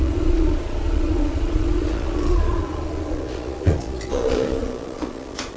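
KONE traction elevator running: a steady hum and low rumble that fades over the first few seconds, then a sharp click about four seconds in, a brief tone and a few lighter clicks.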